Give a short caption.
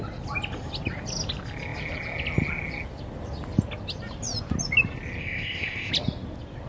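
Nightingale singing in varied phrases separated by short pauses. It opens with a loud series of repeated high whistled notes, and later phrases include dry buzzy rattles and fast runs of repeated notes.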